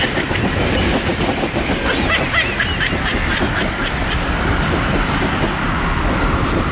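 Continuous rumble of passing vehicles, with a few short high squeaks about two to two and a half seconds in.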